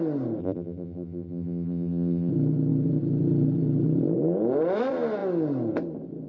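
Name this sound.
motorcycle exhaust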